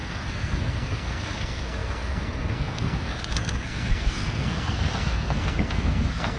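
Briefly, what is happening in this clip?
Wind buffeting the microphone, with water rushing along the hull of a boat under way at sea as a steady rumbling wash.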